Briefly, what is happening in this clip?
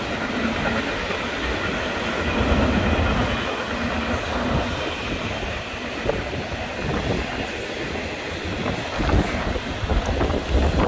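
Double-stack intermodal container freight train running past beneath a bridge: steady, continuous noise of the railcars' wheels on the rails.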